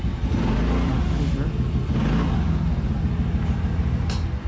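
TVS Ntorq 125 scooter's single-cylinder engine running at low speed, swelling twice, then dropping away just before the end.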